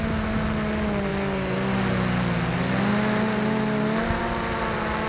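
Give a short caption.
XK X380 quadcopter's electric motors and propellers humming steadily, heard from the drone's own camera, with wind hiss on the microphone.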